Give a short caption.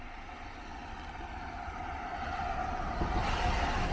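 LNER A4 Pacific steam locomotive Sir Nigel Gresley running past with its train.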